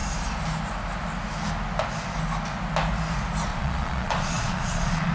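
A pen drawing on the surface of an interactive display screen: a faint scratching as strokes are drawn, with a few sharp taps about a second apart as the tip touches down.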